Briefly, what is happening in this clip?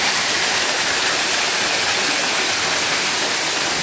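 Small waterfall pouring over rocks: the steady, unbroken rush and splash of falling water close to the microphone.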